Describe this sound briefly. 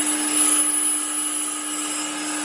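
Brake lathe turning a brake drum, its motor humming at a steady pitch while the cutting tool scrapes metal from the drum's braking surface.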